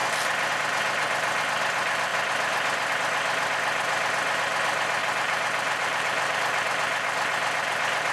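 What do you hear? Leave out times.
John Deere compact tractor's diesel engine running steadily while its front loader lifts and rolls a heavy hickory log.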